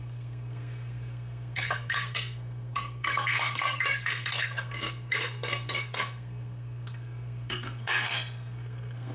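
Metal fork scraping and clinking inside a tin can of minced clams: a quick run of clicks and scrapes from about one and a half seconds in, then a shorter burst near the end, over a steady low hum.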